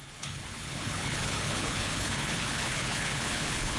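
Steady hiss with a faint low hum underneath, swelling over the first second and then holding even.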